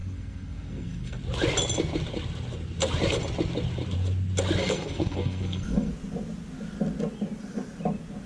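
The small gas engine of a Craftsman tiller being pull-started on choke: three hard pulls on the recoil starter cord about a second and a half apart, with the engine turning over and sputtering but not settling into a steady run.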